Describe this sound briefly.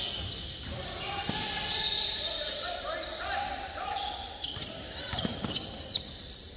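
A basketball bouncing intermittently on a hardwood gym floor during live play, echoing in the large hall, with indistinct voices throughout.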